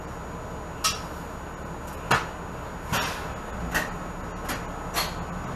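Cabin of a 2018 Nova Bus LFS diesel bus: the engine runs with a steady low rumble while a series of sharp clicks and rattles, about six of them at uneven gaps, sound inside the bus.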